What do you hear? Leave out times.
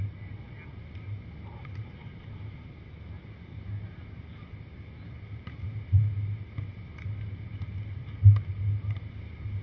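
Wind buffeting the camera's microphone as a steady low rumble.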